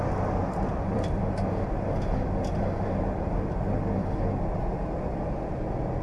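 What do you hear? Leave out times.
A 1969 Ford Aero Willys driving, heard from inside the cabin: its inline-six engine runs steadily under road noise.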